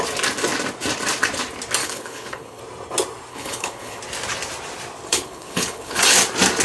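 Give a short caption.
Paper microwave popcorn bag crinkling as it is shaken and squeezed, with unpopped kernels and their coating clicking and rattling onto the plate of a Stir Crazy popcorn popper.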